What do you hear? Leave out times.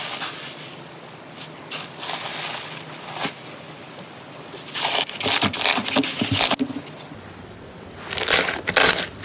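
Hands squeezing, pressing and kneading slime in bowls.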